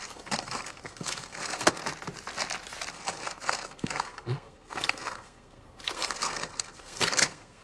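Sheets of printed paper being handled: squared against a desk, leafed through and set down, giving a run of rustles and crinkles with a few sharper taps.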